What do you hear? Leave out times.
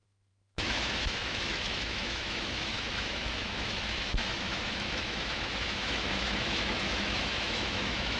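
Concrete brick-making machinery running.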